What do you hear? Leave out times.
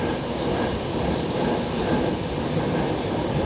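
LHB passenger coaches running on the track: a steady rumble of wheels on rail, with scattered faint clicks from the rail.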